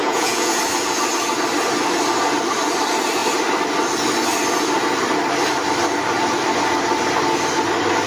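Floor-standing pillar drill press running steadily with a constant motor and gear hum while its bit is fed down into a flat workpiece to drill a hole.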